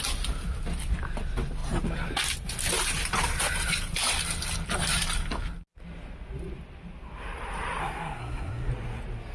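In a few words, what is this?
footsteps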